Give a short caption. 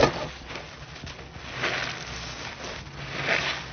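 A large soap-soaked sponge squeezed by hand over a sink full of suds: wet squelches with a bubbly crackle of foam.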